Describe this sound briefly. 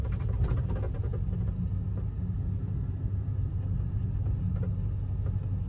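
Steady engine drone and road rumble inside a highway coach cruising on an expressway.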